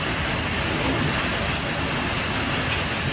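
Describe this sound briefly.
Passenger train coach in motion, heard from the rear coach: a steady noise of wheels running on the track.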